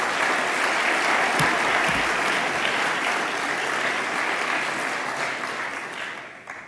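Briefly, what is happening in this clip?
Audience applauding in a large hall.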